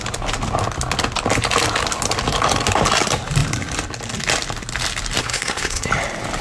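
Foil-wrapped Donruss Optic baseball card packs crinkling and crackling as they are handled, a dense run of small crackles that gets busiest about two to three seconds in.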